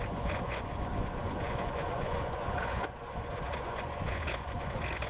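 Wind rushing over a bicycle-mounted camera's microphone, with road-bike tyres humming on asphalt at about 50 km/h. The noise is steady, with a brief abrupt dip about three seconds in.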